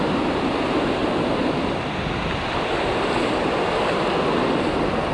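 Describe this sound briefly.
Steady rush of surf breaking and washing up a sandy beach.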